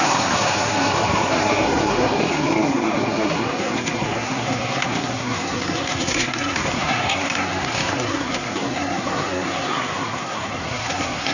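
Heavy semi-truck hauling a railway passenger coach: its diesel engine running steadily under the rolling noise of big tyres on a packed-snow road, with scattered sharp clicks.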